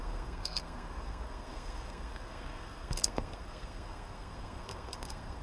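A few faint clicks and ticks of a small precision screwdriver tip prying at the plastic housing of a motorcycle ignition switch, about half a second in, around the middle and near the end, over a faint steady low rumble.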